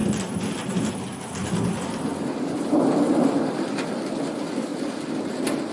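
Thunder rumbling over steady rain, with a louder roll of thunder about two and a half seconds in that slowly dies away.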